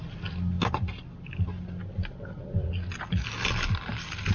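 Close-miked wet mouth sounds: lip smacks and small clicks as a ketchup packet is sucked and licked, with one sharp click about a second in. From about three and a half seconds on, the burger's paper wrapper crinkles as it is handled.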